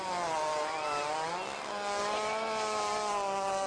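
Hippopotamus making one long, unbroken call that sounds like a running chainsaw, its pitch wavering slightly.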